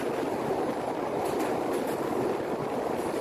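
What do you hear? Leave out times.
Passenger train standing at a station with a steady low engine hum and a faint high whine.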